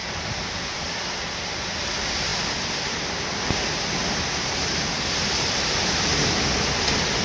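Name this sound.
wind and rain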